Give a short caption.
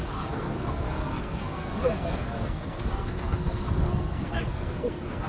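Softball players' voices calling out at a distance over a steady low rumble, with a faint steady hum.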